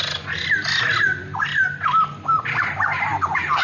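White-crested laughingthrush calling: a fast chattering string of short, swooping notes that starts suddenly and runs on without a break.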